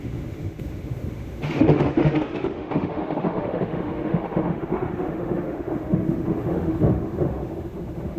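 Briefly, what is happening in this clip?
Thunder during a severe thunderstorm.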